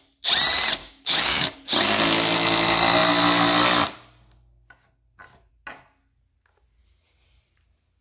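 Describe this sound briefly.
Power drill driving a coated deck screw into dense composite decking without a pilot hole.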